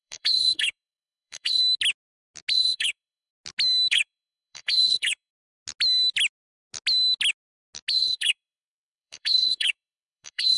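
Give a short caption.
Bird-lure recording of a prenjak atas (ciblek klawu) calling.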